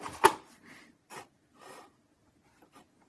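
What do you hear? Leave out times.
Paintbrush loading acrylic paint on a plate palette and stroking the canvas: soft scrapes and dabs of the bristles.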